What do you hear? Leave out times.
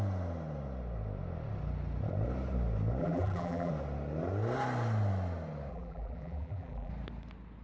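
Seat Exeo 2.0 TDI four-cylinder turbodiesel heard at the exhaust tips.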